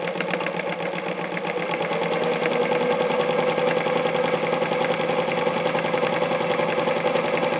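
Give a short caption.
Vintage domestic sewing machine stitching continuously through a layered quilt patch.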